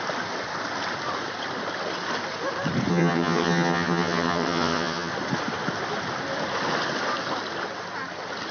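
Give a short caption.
Steady wash of surf on a rocky shore with wind on the microphone, and brief faint voices of onlookers now and then.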